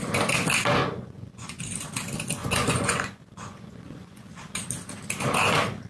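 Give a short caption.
Small knife blade shaving and scraping a hard, dry bar of Lux soap, the crumbly soap breaking off in faint, irregular crisp scrapes.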